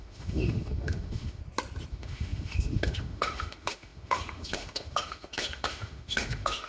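Pickleball paddles striking a plastic pickleball in a rally at the net: sharp pops that come faster from about three seconds in, as the players trade quick volleys. A low rumble runs underneath.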